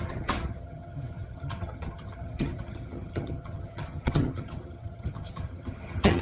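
Persian cat's claws scratching a sisal-rope scratching post: faint, irregular scraping and clicking strokes, a few of them sharper and louder.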